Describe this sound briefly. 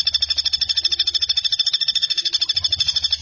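Common flameback woodpecker (pelatuk bawang) calling in long, fast rattling trills of rapid, evenly spaced notes at a steady pitch.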